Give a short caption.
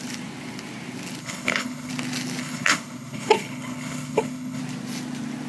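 Plastic bubble wrap crinkling under a cat's paws and a hand, with scattered sharp pops and clicks.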